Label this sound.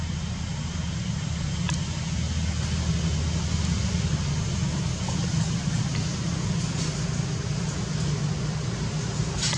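background noise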